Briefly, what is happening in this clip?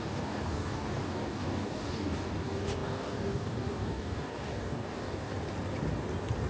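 City street ambience: steady traffic noise from passing cars.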